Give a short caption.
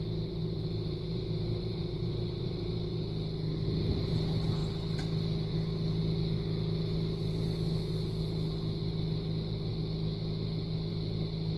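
Electric potter's wheel motor humming steadily while a clay cup is thrown on it.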